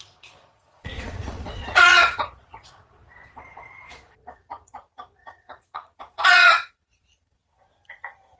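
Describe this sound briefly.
Domestic chickens clucking.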